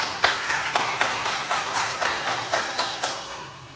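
A small audience applauding, with individual claps coming about five a second. It dies away after about three and a half seconds.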